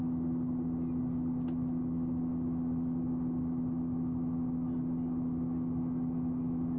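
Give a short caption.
Steady drone of a Boeing 737-800's CFM56-7B turbofan engines, heard inside the cabin, with a strong low hum from the engines under the rush of airflow.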